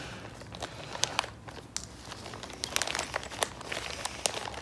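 Thin plastic parts bags crinkling and crackling in gloved hands as bags stapled together are pulled apart, a scatter of light irregular crackles.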